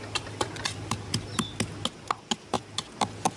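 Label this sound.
mortar and pestle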